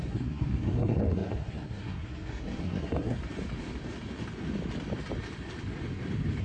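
Freight train of covered hopper cars rolling past: a steady low rumble of steel wheels on rail with a few scattered clanks, loudest about a second in.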